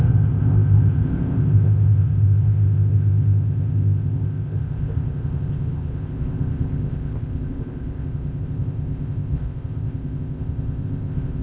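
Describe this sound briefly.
Turboprop airliner's engines and propellers droning steadily, heard inside the cabin beside the engine as a loud low hum with a steady tone.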